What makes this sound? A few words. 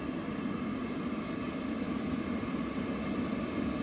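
gas burner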